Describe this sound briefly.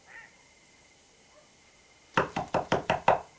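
Rapid knocking.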